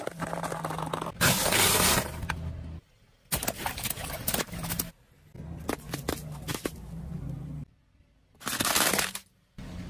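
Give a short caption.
A car's engine idling while its tyre rolls over objects on asphalt and crushes them: a string of loud cracks and crunches of breaking plastic and packaging.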